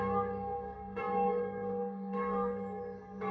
Morgens um 7:00 Uhr läuten die Glocken von St. Josef in Ohligs, Straßenverkehr / In the morning at 7:00 clock ring the bells of St. Joseph in Ohligs, sound of the traffic